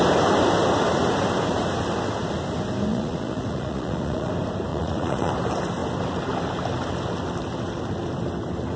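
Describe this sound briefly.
Small ocean waves breaking on a sandy beach and washing up the shore.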